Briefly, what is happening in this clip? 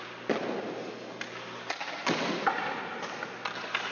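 Hockey pucks and sticks knocking against a goaltender's pads and stick on the ice: several sharp cracks, with skate blades scraping the ice in between.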